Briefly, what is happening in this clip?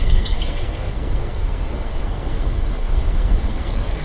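Wind blowing steadily with a heavy low rumble.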